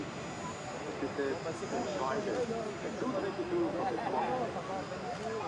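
Sukhoi Su-22 jets flying a display overhead, their engine noise a steady rushing sound under people talking.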